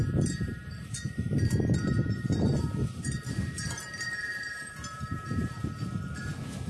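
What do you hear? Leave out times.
Porch wind chime ringing steadily, several tones held and overlapping.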